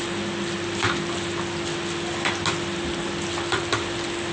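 Metal forks tapping and scraping against plastic bowls as instant noodles are stirred: about five sharp taps scattered over a few seconds, over a faint steady hum.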